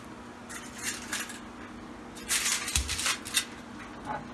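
Aluminium foil crinkling in short bursts as it is handled, about a second in and again around the third second, with a soft knock in the middle, over a steady low hum.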